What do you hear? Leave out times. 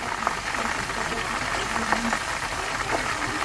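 Whole chicken frying in hot oil in a pot: a steady sizzle with scattered small crackles and pops.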